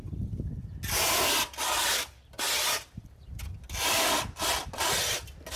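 Six loud rubbing strokes against wood, roughly one a second, each lasting about half a second.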